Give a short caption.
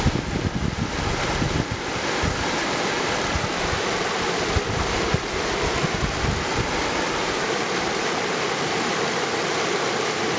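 Mountain river rushing steadily over granite slabs in a small whitewater chute.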